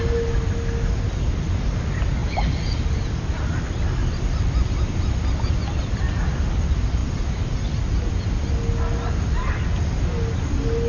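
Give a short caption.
Insect chorus, a steady high even drone.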